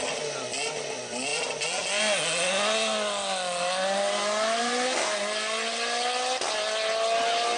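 A Lotus race car's engine revving hard as the car pulls away and accelerates through the gears. The pitch climbs and snaps back at upshifts about five and six seconds in, then climbs again before fading into road and tyre noise near the end.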